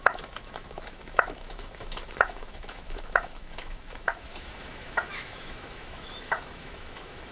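Green tree frog calling from inside a drain pipe: a short, sharp call repeated about once a second, over a steady hiss of rain.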